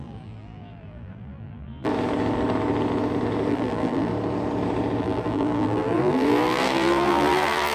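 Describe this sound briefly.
Twin-turbocharged Ford Coyote V8 drag car on the starting line.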